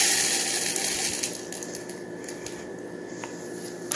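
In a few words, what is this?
beads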